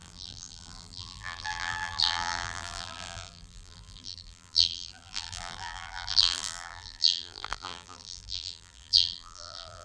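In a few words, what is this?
rooster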